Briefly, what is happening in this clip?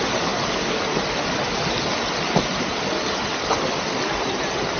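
Steady rush of running, splashing water from the water garden's fountains and pools.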